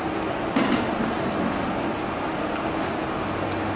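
A glass kettle is set down on its heating stand with a single clink a little under a second in, over a low steady room hum.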